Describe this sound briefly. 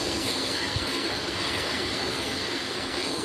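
Hands mixing and scooping rice on a metal plate and a banana leaf: scattered soft clicks and squishes over a steady background hum.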